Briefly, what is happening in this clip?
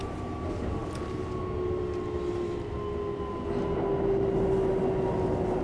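Toyo IGBT-VVVF inverter and traction motors of a Keikyu New 1000 series train, heard from inside the car. Their whine sinks slowly in pitch as the train slows, over steady wheel-and-rail rumble with a few sharp clicks.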